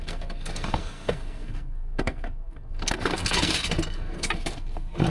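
Metal tools and gear clattering and clinking as they are handled and shifted around, a run of sharp irregular clanks with a longer scraping rush about three seconds in.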